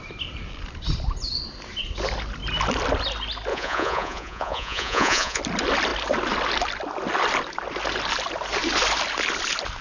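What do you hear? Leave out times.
Footsteps wading through shallow creek water.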